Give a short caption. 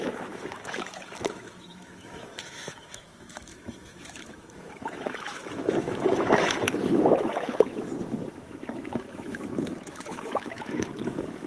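River water splashing as a hooked fish thrashes at the surface while it is drawn in on a fly line, in irregular splashes with no steady rhythm.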